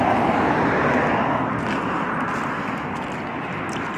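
Steady vehicle noise, a rushing sound that eases slightly toward the end.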